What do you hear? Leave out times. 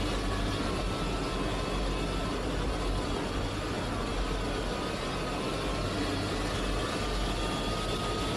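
FPV drone motors and propellers whining, the pitch rising and falling with the throttle, over the lower hum of the SUV's engine on a dirt road.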